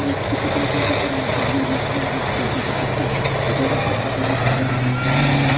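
Tatra 8x8 trial truck's engine working hard under load as it crawls through deep mud, running steadily, then rising slightly in pitch and getting louder about four and a half seconds in.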